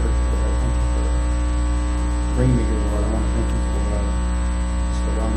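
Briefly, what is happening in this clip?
Steady electrical mains hum with a stack of constant buzzing tones. Under it, a faint, indistinct voice quietly prays now and then.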